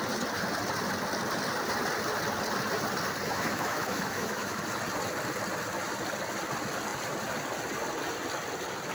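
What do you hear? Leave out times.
Tubewell discharge pipe pouring a heavy stream of water into a concrete tank, a steady rushing splash.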